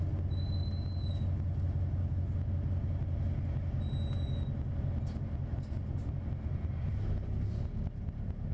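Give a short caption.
Inside a 1999 Isuzu Cubic KC-LV380N diesel city bus under way: a steady low engine rumble with road noise and small knocks and rattles.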